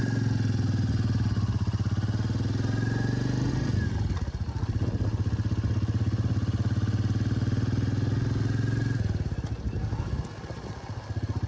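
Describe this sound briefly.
Royal Enfield Meteor 350's single-cylinder engine pulling the bike along the road.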